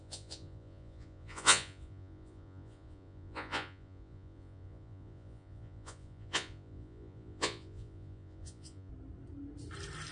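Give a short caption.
Slime being handled and mixed by hand: irregular sticky pops and clicks, a few of them sharp and loud, with a couple of short crinkly rustles.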